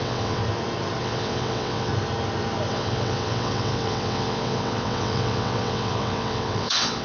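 A steady machine hum with several steady tones, like a running electric fan or air-conditioner, and a single sharp knock near the end.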